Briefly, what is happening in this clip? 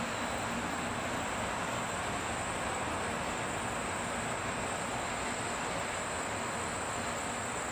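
Steady vehicle noise.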